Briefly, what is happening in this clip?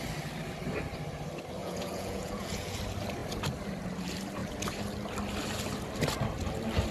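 Sea-Doo Speedster jet boat running at speed and carving turns, its engine pitch swooping up and down several times over a steady engine drone, with water spray and wind.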